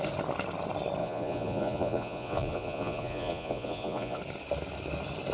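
Palm-jaggery syrup being poured from a bowl into a pressure cooker of hot mashed rice and lentils: a soft, steady liquid pouring and bubbling sound. About five seconds in there is a single sharp, ringing clink.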